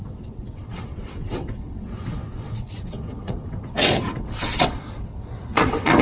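Metal clinks and rattles of a hand tool and bolts being worked by hand while the steering column bolts are put in. They come in two short bursts about three and a half seconds in, then a quick cluster near the end.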